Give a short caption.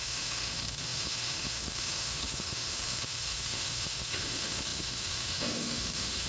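Electric arc welding running a continuous bead along a steel seam: a steady hiss from the arc with no breaks.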